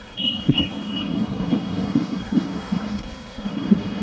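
Low, uneven rumble of a car interior picked up by a video-call participant's open microphone. About half a second in there is a short high beep, and a sharp click comes just after it.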